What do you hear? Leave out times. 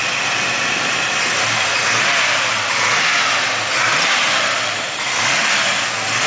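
1964 Ford F100 resto-rod pickup's engine running and being revved over and over.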